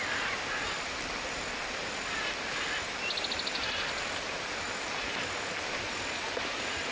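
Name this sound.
bird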